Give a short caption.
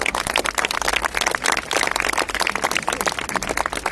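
A large crowd applauding: many hands clapping in a dense, irregular patter.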